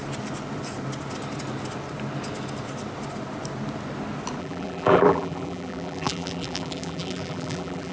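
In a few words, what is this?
tap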